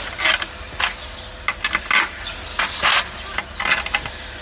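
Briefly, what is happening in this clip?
Bolts and small metal parts clinking in a steel tray and against the engine head as they are handled, in irregular sharp clinks.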